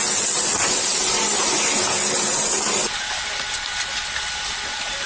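Diced potatoes and sliced onions sizzling as they fry in hot oil in a non-stick pan, stirred with a wooden spatula. The sizzle drops suddenly to a softer level about three seconds in.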